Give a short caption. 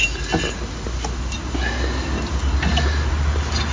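Scissor jack being cranked by hand with its rod handle, giving small scattered metal clicks and clinks as it raises a car.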